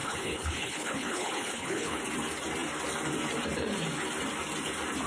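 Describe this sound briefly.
Water running steadily from a bathroom tap, an even rush.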